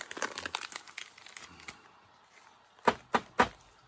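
Plastic bag of pipe tobacco crinkling as it is handled for about the first two seconds. Three short, sharp pops follow about a quarter second apart, a little after three seconds in.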